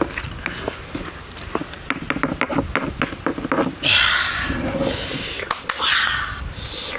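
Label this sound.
mortar and pestle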